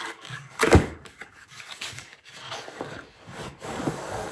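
Cardboard box of a diamond-painting kit being opened and handled: a sharp knock about a second in, then soft scraping and rustling of cardboard.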